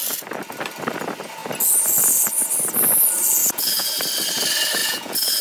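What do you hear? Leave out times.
Hand gouge cutting a large root-ebony vase blank spinning on a wood lathe: a rushing, scraping cut that breaks off and starts again many times.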